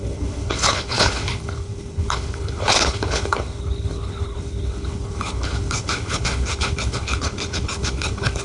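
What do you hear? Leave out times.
A sealed tobacco pouch being torn and handled open.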